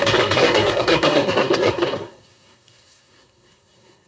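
Wooden spatula rapidly scraping and clattering against a wok as rice is stir-fried over high heat. It stops abruptly a little over two seconds in, leaving only faint sounds.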